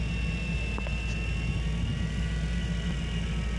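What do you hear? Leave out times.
Miyamae Command Z CZ-9 24V electric deep-drop reel winding in under heavy load, with a 7.3 kg beni-akou rosefish and a 2 kg iron weight on the line from about 1000 m down, at speed setting 13. It gives a steady motor whine that wavers slightly in pitch, over a steady low rumble.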